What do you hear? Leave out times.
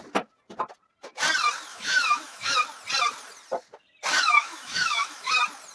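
Hand saw cutting a wooden batten in four bursts of quick back-and-forth strokes, each stroke a rasp with a whistling tone that bends up and down, with short pauses between bursts.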